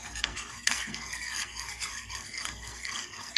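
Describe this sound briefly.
A spoon stirring a milky, creamy curry sauce in a metal pot, with constant quick scrapes and clinks against the pot's bottom and sides.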